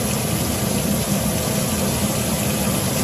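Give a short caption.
Steady low mechanical hum of a running machine, even throughout.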